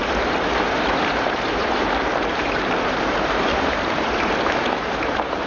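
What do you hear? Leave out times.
Steady rain falling.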